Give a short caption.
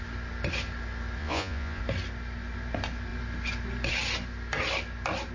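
Repeated irregular knocks and scraping from kitchen utensils, over a steady low hum of kitchen equipment.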